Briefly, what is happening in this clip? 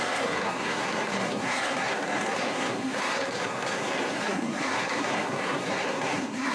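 Starter cranking a Chrysler industrial 218 flathead six over steadily without it catching; the engine has sat for decades and is low on compression.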